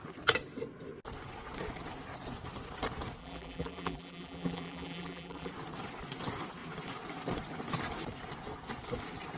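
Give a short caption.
Pork simmering and sizzling in its spiced gravy in a pot, a continuous crackle and bubble, with a wooden spoon stirring and clacking against the pot now and then.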